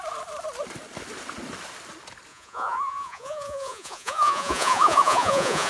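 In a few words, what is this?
children splashing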